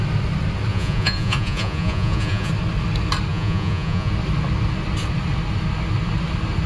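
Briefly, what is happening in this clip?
Stainless-steel pot of soup at a rolling boil, a steady bubbling.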